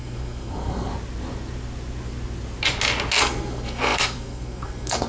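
Small hard-plastic clicks and knocks of Lego pieces being handled and pressed onto a minifigure. A quick cluster of sharp clicks comes a little past halfway, and one more near the end.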